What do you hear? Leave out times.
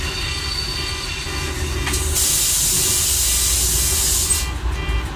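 Y1 diesel railcar running along the track, heard from the driver's cab: a steady low rumble with high-pitched wheel squeal coming and going as it takes the curves.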